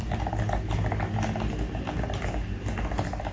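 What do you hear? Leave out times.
Continuous typing on a DAREU A98 gasket-mounted mechanical keyboard with Kailh Midnight Pro silent linear switches, a polycarbonate plate and silicone dampening: a quiet, dense patter of muted keystrokes.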